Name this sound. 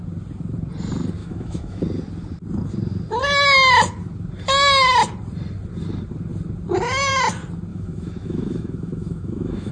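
cat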